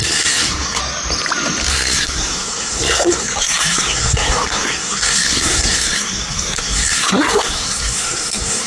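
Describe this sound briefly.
Water sloshing and splashing around a kayak while a hooked fish fights near the surface on a bent spinning rod. A few short, louder splashes break through.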